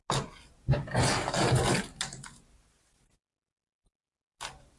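Gritty potting mix (succulent and universal mix) crackling and rattling as it is pressed down by hand around a plant in a small plastic pot. The sound comes as a dense burst of about a second and a half, followed by one faint click near the end.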